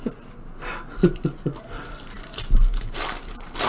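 Sealed trading-card packs being handled, with a brief rustle of the wrappers about three seconds in and a few faint murmurs before it.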